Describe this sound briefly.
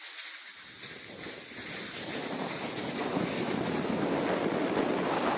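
Steady rushing noise of skiing downhill: wind buffeting the microphone and skis sliding over packed snow.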